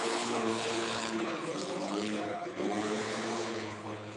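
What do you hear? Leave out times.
Race car engine revving hard, its pitch climbing and dropping again and again through gear changes and corners, with some tyre squeal.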